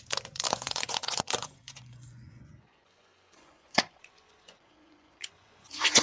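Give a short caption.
A car tyre crushing things in turn: first a run of sharp cracks and crunches as a glass bowl of water breaks under it.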